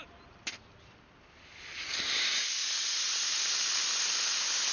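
Small rocket motor firing on a static test stand: a sharp click just under a second in, then about two seconds in the motor ignites and its exhaust rises into a loud, steady hiss that holds to the end.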